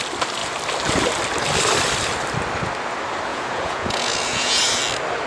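Hooked salmon splashing and thrashing at the river surface, loudest about one and a half seconds in, with wind rushing over the microphone.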